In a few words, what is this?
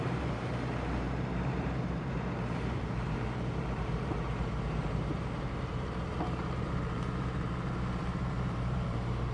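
toy excavator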